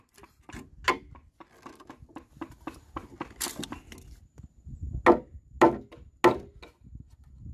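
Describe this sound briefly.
A tool striking wood in repeated blows, such as an axe or machete chopping timber.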